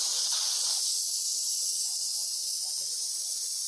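Helium hissing steadily from the high-pressure latex tip of a balloon inflator as it fills a bubble balloon.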